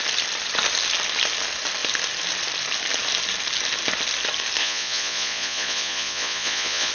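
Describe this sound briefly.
Small anchovies shallow-frying in coconut oil on a low flame, a steady sizzle, with a few light taps and scrapes of a slotted spatula turning the fish in the non-stick pan.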